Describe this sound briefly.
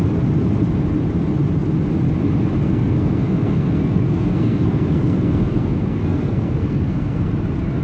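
Boeing 737-700's CFM56-7B engines and wheels heard from inside the cabin during landing rollout: a loud, steady rumble.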